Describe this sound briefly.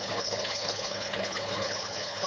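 Tractor engine running steadily under load while pulling a plough, a constant low hum with no change in pitch.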